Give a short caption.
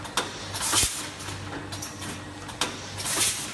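Rotary pouch packing machine for microwave popcorn running.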